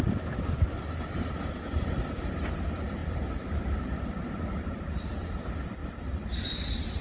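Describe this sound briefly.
Freight train rolling past at close range: a steady low rumble of wagon wheels on the rails.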